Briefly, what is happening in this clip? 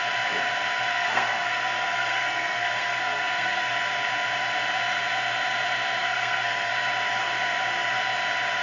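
Printrbot Play 3D printer running, giving a steady high-pitched mechanical whine.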